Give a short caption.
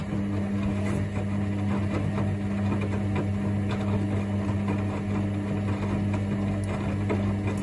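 Hoover DynamicNext front-loading washing machine spinning its drum at a steady speed during the main wash: a steady motor hum with scattered clicks.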